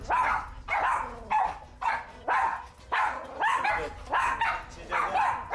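Shetland sheepdog barking rapidly and without let-up, short sharp barks about two to three a second. Barking that the trainer takes for fear-driven barking.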